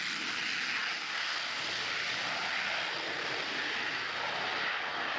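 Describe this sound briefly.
Dassault Rafale fighter's twin Snecma M88 jet engines in full afterburner during take-off: a loud, steady jet roar as it rolls down the runway, lifts off and climbs away.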